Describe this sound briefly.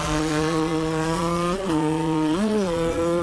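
KTM 125 EXC two-stroke single-cylinder engine revving hard under way. The pitch climbs through each gear and drops at every shift.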